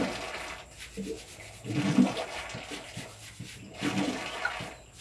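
Hands scrubbing wet, shampoo-lathered hair: wet rubbing and splashing noises that come in surges about every two seconds.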